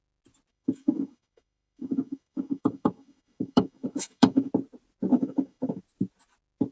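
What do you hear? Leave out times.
Pen writing by hand on a paper label.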